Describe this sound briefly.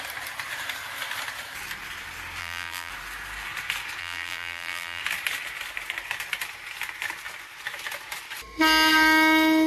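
HO-gauge model train, the Tenshodo KuMoRu 145 and KuRu 144 pair driven by a Power Truck motor bogie, running over the layout's track with a steady rushing of wheels and motor that swells and fades.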